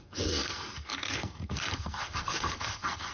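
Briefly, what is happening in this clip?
Paper bag and paper strip being handled and pressed by hand: faint, irregular rustling and crinkling of paper.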